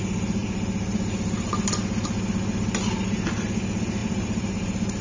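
Deep-fried cauliflower 65 pieces sizzling softly in hot oil as they are scooped out with a perforated steel skimmer, with a few light metal clicks of the skimmer against the pan, over a steady low hum.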